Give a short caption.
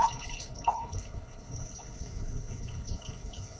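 Carbonated cider poured from a glass bottle into a glass, fizzing with a steady hiss.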